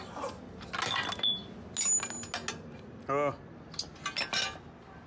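Steel car parts and hand tools clinking and clanking as a steering knuckle, wheel bearings and tools are handled on a workshop floor: a run of sharp metallic knocks, some ringing briefly. A short voice-like call about two-thirds of the way through.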